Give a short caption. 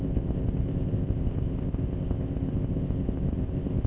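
Steady, loud wind rushing over a hang glider's keel-mounted camera microphone in free flight, a deep rumbling buffet with no pauses.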